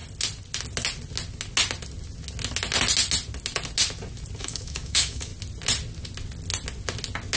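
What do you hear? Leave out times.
Small open fire crackling, with irregular sharp pops and snaps over a low steady rumble.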